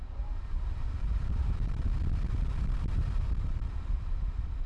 Sound effects > Objects / House appliances
recorded with a zoom box mic.
humidifier, humming, burst